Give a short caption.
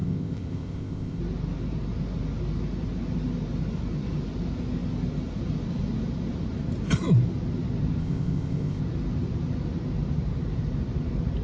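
Automatic tunnel car wash running, heard from inside the car's cabin: a steady low rumble of machinery and water on the body.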